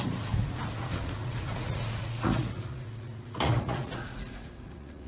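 Elevator car's single-speed door closing: a knock near two and a half seconds in, then a louder thud about three and a half seconds in as it shuts, over a low steady hum that stops at the thud.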